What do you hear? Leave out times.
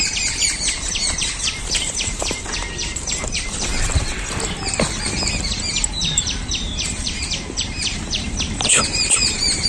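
Birds chirping in quick, evenly repeated trills, with a few sharp clicks.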